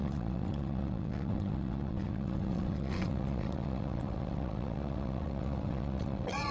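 Steady low hum of the semi-truck's engine running, heard inside the sleeper cab. About six seconds in, the man makes a short vocal sound as he tastes the hot-sauced food.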